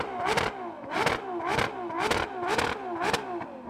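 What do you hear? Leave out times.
Ferrari 812 GTS's naturally aspirated 6.5-litre V12 being revved in sharp blips, each snapping up in pitch and dropping straight back.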